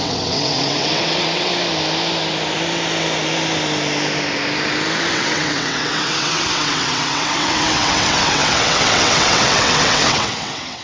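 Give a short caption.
Unlimited super stock pulling tractor's engine running flat out under load down the track.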